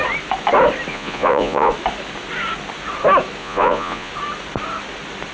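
A dog barking faintly in short, separate barks, some in quick pairs, with a single sharp click a little before the end.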